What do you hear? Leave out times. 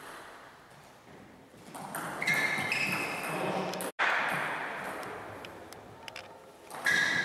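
Table tennis rally: the celluloid ball ticking off bats and table, with short high shoe squeaks on the court floor.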